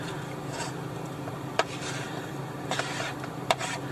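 A wooden spatula scrapes shredded chicken off a plate into a pot, with a few sharp clicks of wood against the plate and pot rim over a steady low hum.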